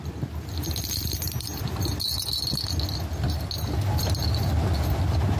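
A small bell jingling in quick, irregular shakes as a kitten plays, strongest in spurts from about half a second in until past the middle, over low rustling.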